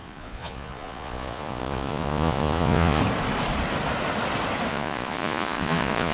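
Sea surf washing in over shoreline rocks, a steady rush that swells about two seconds in and stays loud, with wind buffeting the microphone.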